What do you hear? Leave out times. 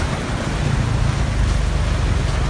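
Steady rushing noise of a muddy stream in flood, running fast over its bank.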